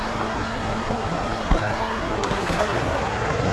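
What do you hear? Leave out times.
Creek water rushing steadily around the wading angler.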